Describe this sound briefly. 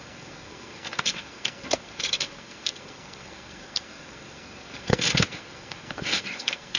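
Scattered small clicks, taps and knocks from hands handling an opened MacBook Pro laptop's aluminium body and small parts on a wooden table.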